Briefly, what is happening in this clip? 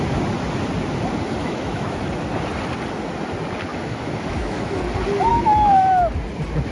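Sea waves breaking and washing up a sandy beach in shallow surf, a steady rushing wash.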